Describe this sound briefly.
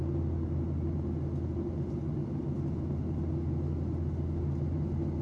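Steady cabin noise of a Boeing 737-700 in its climb, heard inside the cabin: the CFM56-7B engines and the airflow make an unbroken drone with a steady hum running through it.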